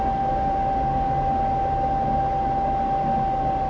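A pause with no speech: only a steady high-pitched whine and an even hiss from the recording.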